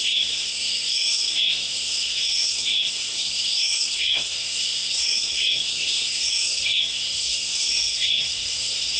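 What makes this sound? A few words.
insects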